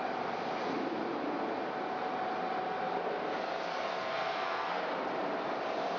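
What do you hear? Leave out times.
Autopulit automatic polishing machine running, its motor-driven wheels working on metal parts.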